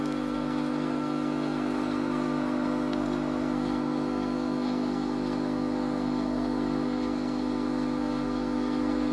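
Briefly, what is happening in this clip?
Nespresso capsule coffee machine brewing a lungo.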